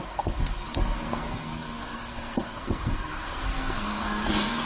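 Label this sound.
heat gun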